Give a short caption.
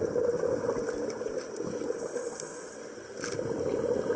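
Underwater water noise picked up by a camera in its housing: a steady gurgling rush with a few faint clicks.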